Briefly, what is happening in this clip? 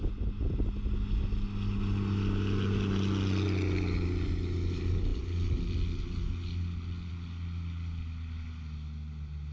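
1973 Travco 270 motorhome with a swapped-in 5.9 Cummins inline-six diesel driving past.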